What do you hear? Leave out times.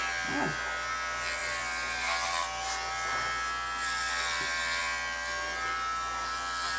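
Cordless electric dog clippers running steadily as they cut through a dog's coat: an even motor hum that wavers slightly in pitch.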